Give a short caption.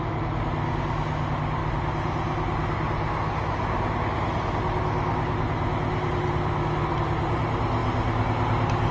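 The diesel engine of a 1968 Silver Eagle bus running low and steady as the bus rolls slowly.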